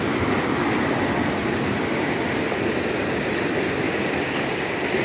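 Steady rushing noise of sea surf breaking on a sandy shore.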